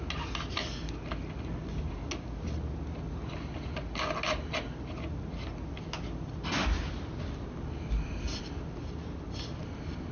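Scattered light clicks and taps of a metal washer and threaded prop nut being fitted by hand onto an RC plane's motor shaft, with the plastic propeller being handled.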